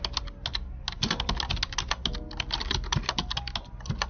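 Computer keyboard typing: a rapid, uneven run of keystroke clicks over a low steady hum.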